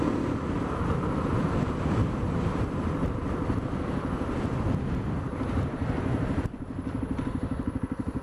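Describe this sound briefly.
Single-cylinder Honda dual-sport motorcycle engine heard from the rider's seat over wind rush.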